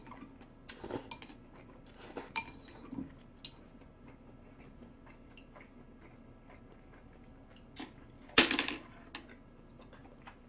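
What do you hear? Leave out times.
Metal chopsticks clicking and scraping against heavy black bowls and a plate.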